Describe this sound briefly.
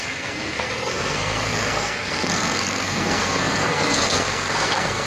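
Diesel engines of backhoe loaders running and revving up and down under load as they dig and push soil, with a few sharp knocks.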